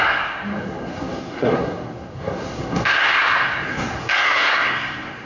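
Wooden bokken striking together: three loud clacks and a softer one, each ringing and echoing in the large hall.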